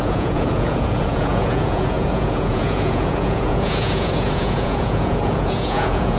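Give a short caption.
Truck engine running as a loaded grain dump truck reverses slowly.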